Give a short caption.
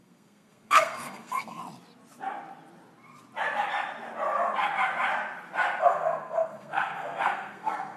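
A Scottish terrier barking.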